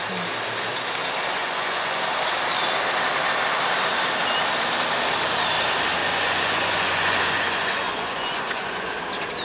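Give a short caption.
A vehicle's engine running steadily under a broad rushing noise.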